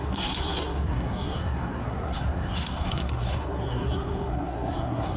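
Birds chirping outdoors: short, high chirps, several falling in pitch, come every second or so with a few sharp ticks, over a steady low rumble.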